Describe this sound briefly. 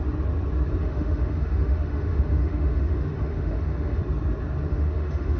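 Glass furnace burner and blowers running with a steady low rumble.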